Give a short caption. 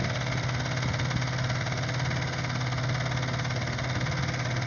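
Boat's outboard motor running at a steady pitch, an even hum with no change in speed.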